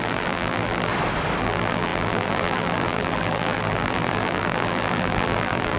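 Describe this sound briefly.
Steady, even rushing hiss with no distinct events.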